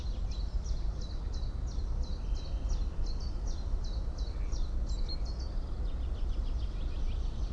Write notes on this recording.
11:05 Berlin Buch, Lietzengraben - wetland ambience